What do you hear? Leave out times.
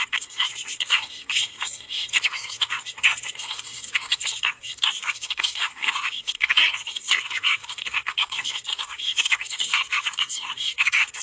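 A high-pitched, thin voice chattering almost without a pause, with no low tones; the words cannot be made out.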